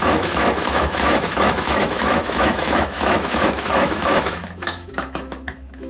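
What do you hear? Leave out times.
Hand-pulled cord vegetable chopper mincing vegetables: the cord is yanked over and over, spinning the blades in a fast rhythmic whir-and-rattle.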